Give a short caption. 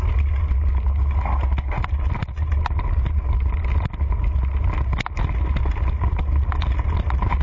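Wind buffeting the microphone of a handlebar-mounted camera on a mountain bike riding a dirt singletrack, a steady low rumble, with frequent clicks and rattles from the bike jolting over the rough trail.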